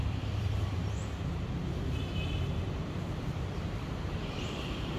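Steady low rumble of outdoor station and vehicle background noise, with a brief high tone about two seconds in and a higher hiss joining near the end.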